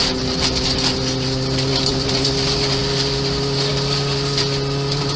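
Nissan Micra 1.0-litre rally car's engine heard from inside the cabin, running hard at a steady pitch along a gravel stage, over a constant rush of tyre and gravel noise with scattered stone clicks.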